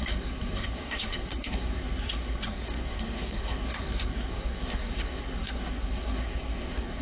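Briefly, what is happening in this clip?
Scattered sharp clicks of a plastic spoon tapping and scraping a plastic food container during eating.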